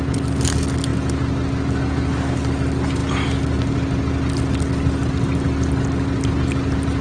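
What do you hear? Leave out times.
A steady low hum with a constant tone, with a few light clicks and rattles of gravel and a tin can being handled.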